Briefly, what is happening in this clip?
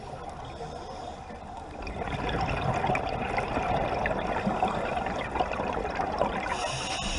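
Scuba diver breathing through a regulator underwater.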